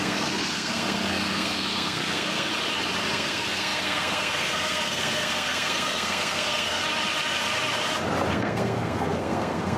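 Circular sawmill blade cutting lengthwise through a log on the carriage, a loud steady hiss that stops suddenly about eight seconds in as the saw comes out of the cut. After that the sawmill carriage clatters along its rail track.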